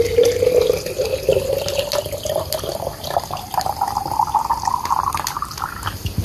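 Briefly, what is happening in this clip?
Water strained through a cotton cloth and poured into a bottle.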